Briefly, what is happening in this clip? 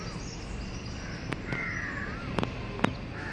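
Crows cawing on and off, with small birds chirping high.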